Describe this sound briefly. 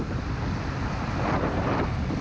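Steady road and traffic noise heard from a moving motorcycle riding behind a heavily loaded truck with trailer: a continuous low engine and road rumble with no breaks.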